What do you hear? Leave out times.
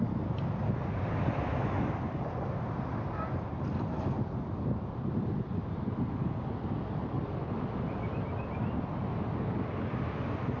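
Road traffic on a busy highway: a steady rumble of vehicles with wind on the microphone, vehicles passing close a few times.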